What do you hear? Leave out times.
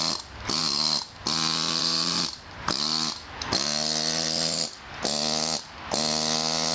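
Hand-held angle grinder working the inside of a kersantite stone basin.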